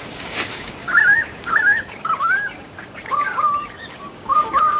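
Crimson rosella calling: a string of short whistled notes, each rising and falling in pitch, coming in quick succession over about four seconds.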